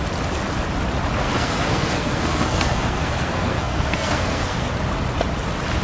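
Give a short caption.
Low, steady drone of a passing general cargo ship's diesel engine, with water rushing along the hull and gusts of wind on the microphone.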